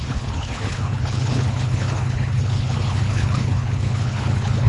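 Steady low drone of a boat engine across the water, with wind on the microphone.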